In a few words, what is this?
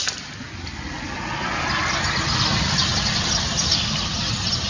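rifle shot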